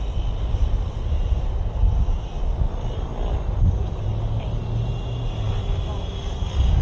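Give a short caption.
Align T-Rex 760X electric RC helicopter in flight at a distance, a faint steady rotor and motor hum at low head speed, under heavy wind rumble on the microphone.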